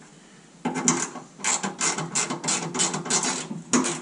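Hand ratchet wrench clicking in quick back-and-forth strokes, about three or four clicks a second, starting about a second in, as it loosens a radiator mounting bolt.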